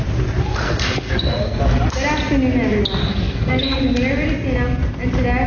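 A child's voice speaking into a podium microphone in a large hall, over a heavy, boomy low rumble.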